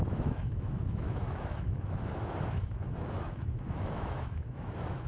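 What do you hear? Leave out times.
Wind rumbling on the microphone of a downhill skier, over the hiss of skis scraping across packed snow.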